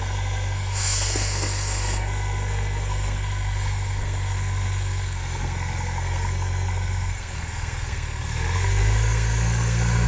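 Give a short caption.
JCB 3DX backhoe loader's diesel engine running, revving up and easing off several times as the machine works.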